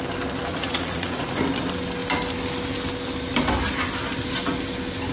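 Potato-corn-cheese tikkis shallow-frying in hot oil in a pan: a steady low sizzle with scattered crackles and pops, two sharper ones about two and a half and nearly three and a half seconds in. A faint steady hum runs underneath.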